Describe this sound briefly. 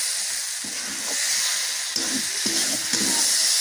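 Vegetable sabzi sizzling in a metal kadhai over a wood fire while it is stirred with a spatula.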